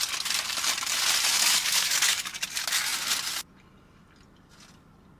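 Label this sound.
wrapper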